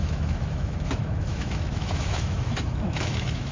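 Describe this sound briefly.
Machete blade chopping into the hard, dried-earth crust of a termite mound.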